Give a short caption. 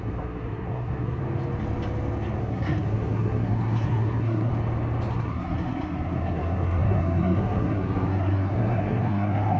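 Isuzu Erga PJ-LV234L1 city bus's diesel engine and drivetrain, heard from inside the bus while it drives.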